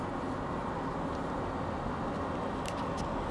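Steady road and engine noise heard inside a moving car's cabin, an even low rumble, with a few faint light clicks about two and a half seconds in.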